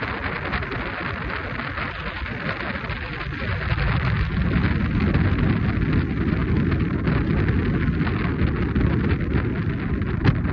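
Wind buffeting the microphone: a rough, gusty rush that grows deeper and louder about three and a half seconds in.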